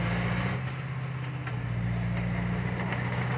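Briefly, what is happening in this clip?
Heavy construction machine's diesel engine running steadily under load, its note dropping and picking up again a few times, with a few short metallic clanks.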